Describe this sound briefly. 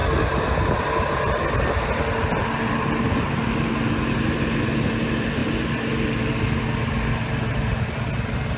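Bobcat T650 compact track loader's diesel engine running steadily under load as it pushes a laser-guided grader attachment across dirt.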